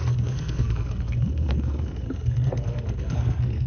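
Boat engine running at idle: a steady low hum.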